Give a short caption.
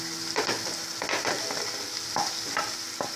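Potato chunks and masala sizzling in an oiled pan.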